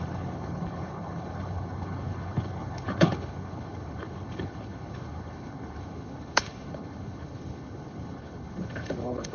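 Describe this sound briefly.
Wood and brush fire burning in a steel drum burn barrel: a low steady rumble with a few sharp cracks.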